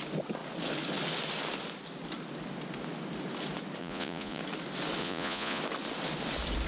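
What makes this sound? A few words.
brush rustling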